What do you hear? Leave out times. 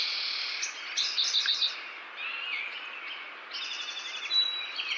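Several small songbirds chirping and singing: many short calls and quick trills following one another without a break, over a faint steady outdoor hiss.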